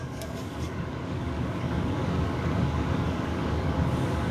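Potatoes frying in a skillet, a steady sizzle that grows a little louder, with a few quick scrapes and clicks of a metal spatula on the pan right at the start.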